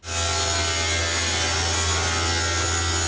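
Table saw ripping a narrow wooden strip: a steady motor hum under the even noise of the blade cutting through the wood, starting a moment in.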